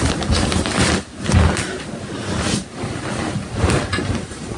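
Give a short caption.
Close rustling and crinkling with several irregular knocks and thumps, as of things being moved and handled right beside the microphone.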